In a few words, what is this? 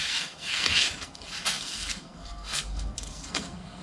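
rubbing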